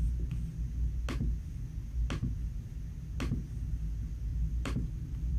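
Five sharp single clicks of a computer mouse button, a second or so apart, as numbers are keyed into an on-screen calculator, over a faint low hum.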